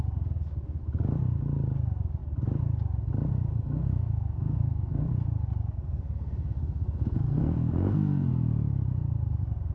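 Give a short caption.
Motorcycle engine running at low speed over a rough dirt road, with clattering knocks as the bike rides over bumps.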